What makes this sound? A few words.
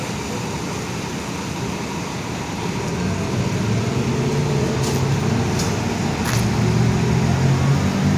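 vehicle engine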